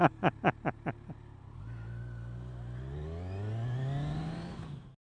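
Motorcycle engine pulling away, its note rising steadily as it accelerates, then easing off and cutting out suddenly near the end. It opens with a quick run of short pitched sounds, about five a second, fading out over the first second and a half.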